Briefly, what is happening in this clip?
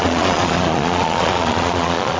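Street traffic.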